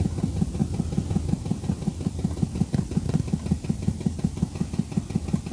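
Chinese diesel heater's 'silent' fuel dosing pump ticking faintly and rapidly, about seven even pulses a second, while priming the fuel line. It is quieter now that the line is filling with fuel.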